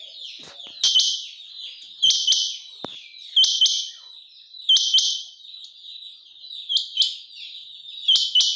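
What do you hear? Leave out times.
Female rain quail calling.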